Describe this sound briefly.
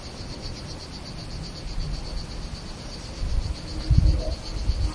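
Insects chirping in a steady, high, pulsing trill.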